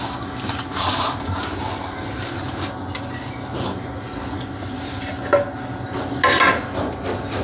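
Hand squishing and kneading a soft mashed potato mixture in a bowl. Two sharp knocks against the bowl come past the middle, the second the loudest sound.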